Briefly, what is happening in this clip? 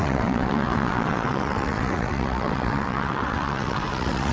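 Road traffic.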